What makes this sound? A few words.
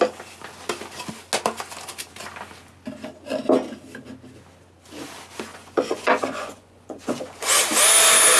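cordless drill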